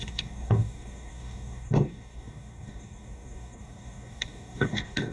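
Ruger PC Carbine parts clicking and knocking as they are handled and fitted together on a workbench: a few separate knocks, the loudest about two seconds in.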